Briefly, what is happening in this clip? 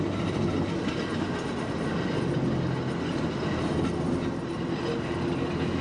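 1915 St. Louis Car Company streetcar rolling along its track, heard from on board: a steady rumble of steel wheels on the rails with a steady low hum.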